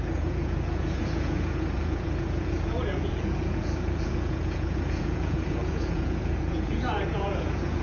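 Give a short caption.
Mitsubishi Delica 4x4 van's engine idling steadily in a workshop.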